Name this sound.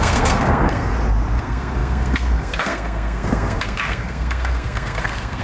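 skateboard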